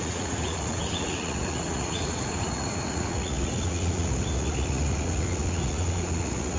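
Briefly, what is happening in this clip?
Outdoor forest ambience: a steady high insect drone, like crickets or cicadas, with short bird chirps repeating throughout.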